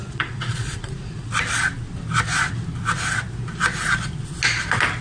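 Kitchen knife slicing through peeled raw potato on a wooden cutting board: a steady run of short rasping cutting strokes, about one every three quarters of a second. A couple of sharper knocks of the blade on the board come near the end.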